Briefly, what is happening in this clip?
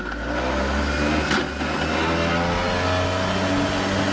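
Clark forklift's engine running steadily, its pitch drifting slightly up and down.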